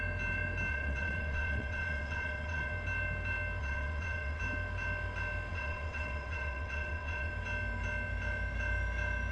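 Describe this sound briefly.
Level-crossing warning bell ringing continuously over the steady low rumble of a VIA Rail passenger train's diesel locomotive.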